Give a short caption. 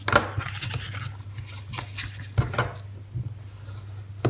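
Black cardstock being folded by hand and creased with a bone folder: a handful of short paper rustles and scrapes.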